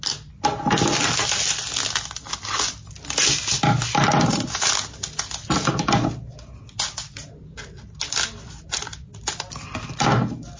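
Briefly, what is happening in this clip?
Small plastic bags of round resin diamond-painting drills crinkling and rustling as they are handled.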